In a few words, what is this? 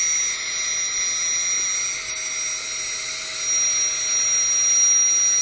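air pump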